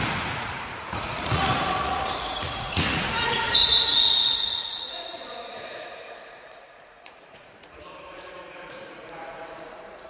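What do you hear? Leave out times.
Futsal being played in an echoing sports hall: the ball thudding off feet and the hard floor, trainers squeaking on the court, and players shouting to each other.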